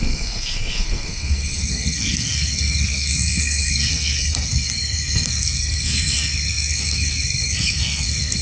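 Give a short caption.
A steady night chorus of crickets chirping.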